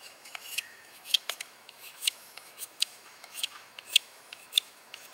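Steel knife blade shaving thin curls off a dry wooden stick in about ten short, crisp strokes, carving a feather stick.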